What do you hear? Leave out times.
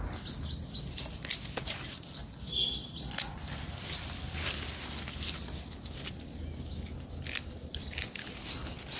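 Hand pruning shears snipping okra pods off the plant, about nine sharp clicks spaced unevenly. A small bird chirps over and over with short rising notes.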